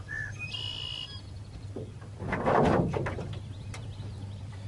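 A bird gives a brief whistled call near the start. About two and a half seconds in comes a loud, crackly burst of under a second: a lively catfish thrashing as it is held and unhooked with pliers in a boat.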